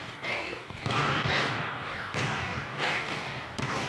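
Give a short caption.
A basketball being dribbled on a hardwood gym floor: a string of sharp bounces at an uneven pace, with scuffing between them.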